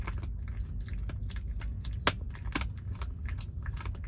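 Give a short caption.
Red fox chewing a raw chicken leg.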